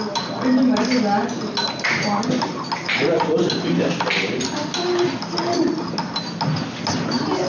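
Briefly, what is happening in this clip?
A stirring rod clinking irregularly against the inside of a glass beaker as sugar is stirred into water to dissolve it, with people's voices in the background.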